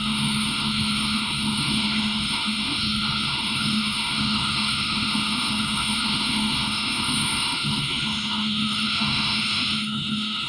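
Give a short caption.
Tractor and trailer-mounted machine engines running steadily together under a loud, constant rushing hiss, like air or water being pushed through.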